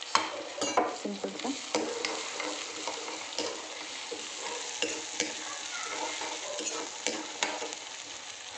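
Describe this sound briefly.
Chopped onion sizzling in hot oil in a kadhai, a steady hiss.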